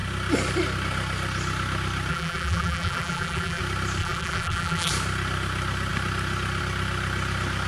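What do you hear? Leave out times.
A steady low mechanical hum, like an engine running, throughout.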